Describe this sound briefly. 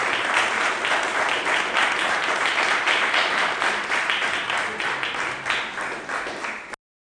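Audience applauding steadily.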